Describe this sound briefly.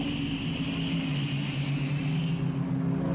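Supercar engines, among them Ferrari V8s, revving up and down as the cars drive slowly past, the pitch sweeping up and falling back several times.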